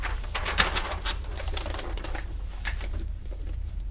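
Large paper chart pages being turned over by hand: rustling and crisp crackles of paper, busiest in the first three seconds and dying away near the end, over a steady low hum.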